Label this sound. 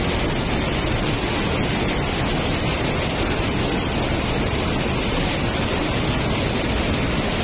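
waterfall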